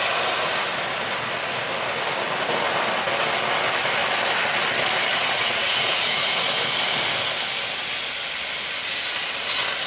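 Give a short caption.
Hot water hitting a saucepan of dry-toasted arborio rice.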